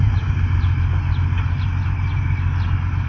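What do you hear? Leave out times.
Loaded dump truck's diesel engine running with a steady low drone as the truck drives slowly, with short high chirps scattered over it.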